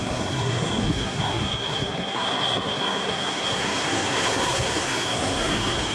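Strong wind buffeting the microphone, a rough rumbling noise, with a steady high-pitched whine throughout.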